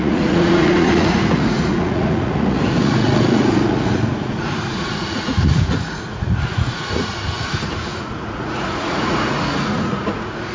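Steady airy hiss with faint rubbing as a soldering iron tip is dragged over a motherboard's solder pads to level and clean them, and a few soft knocks about five and a half seconds in.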